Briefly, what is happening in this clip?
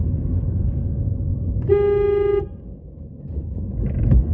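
Steady low road and engine noise inside a moving car's cabin.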